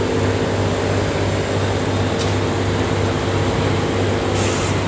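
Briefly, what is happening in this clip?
Sawmill machinery running: a steady low hum throughout.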